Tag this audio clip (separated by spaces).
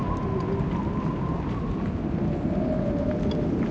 Harbor air field-recording la-rochelle paysage-sonore port the-pontoons-creak vent vent-dans-les-filins voiliers wind